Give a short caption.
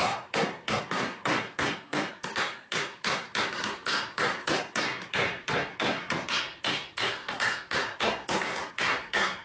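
Hammer driving small nails into the wooden back boards of a chest of drawers. A few lighter knocks come first.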